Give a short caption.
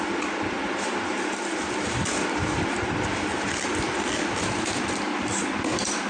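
Handling and opening a cardboard parcel: scissors snipping through packing tape and a strip of brown tape being torn off the box, with scattered knocks and taps on the cardboard, over a steady hum.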